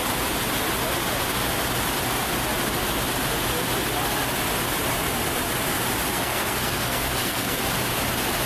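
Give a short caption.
Fountain jets splashing into a basin: a steady rush of water under a murmur of voices and a low steady hum.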